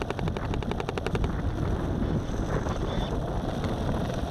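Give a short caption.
Live steam model boat under way: its small steam engine runs with a fast, even beat, mixed with water washing along the hull.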